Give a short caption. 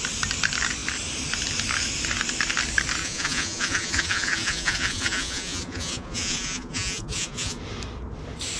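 Aerosol spray-paint can spraying.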